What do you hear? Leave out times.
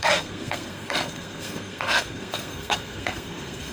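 Steel spoon scraping and tapping against a non-stick frying pan while stirring semolina roasting in ghee.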